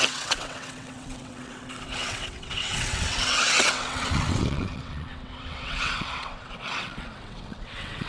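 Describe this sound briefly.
Small electric RC drift truck being driven in repeated short bursts of throttle: each burst brings a rush of motor and tire noise, over a steady low hum.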